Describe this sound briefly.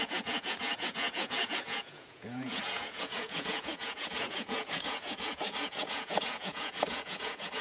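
Hand saw cutting through a dead, dry log with fast, steady back-and-forth strokes.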